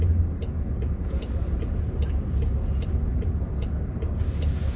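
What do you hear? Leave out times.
A car's turn-signal indicator ticking at an even pace inside the cabin of a Waymo robotaxi waiting to turn left, over a steady low cabin rumble.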